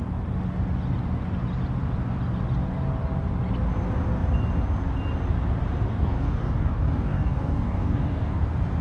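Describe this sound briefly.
Steady low rumble of distant highway traffic.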